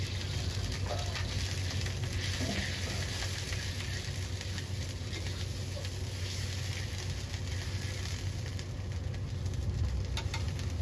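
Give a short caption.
Shrimp and vegetables in sauce sizzling in a wok, stirred with a metal wok spatula that scrapes and clicks against the pan.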